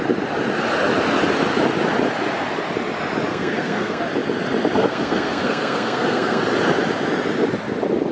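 Ocean surf breaking and washing through the shorebreak, a steady rush, with wind buffeting the microphone.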